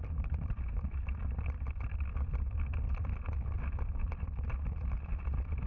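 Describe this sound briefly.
Mountain bike riding over a rough dirt trail, picked up by a handlebar-mounted camera: a steady deep wind rumble on the microphone with constant rattling and clicking from the bike and tyres over stones.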